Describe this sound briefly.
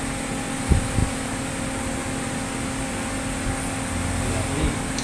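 Steady electrical hum over a fan-like hiss, with a faint high whine.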